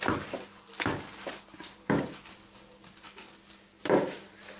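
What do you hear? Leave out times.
Irregular dull knocks, about eight, as a flower-patterned bowl of risen yeast dough is tipped and knocked against a floured granite countertop to turn the dough out.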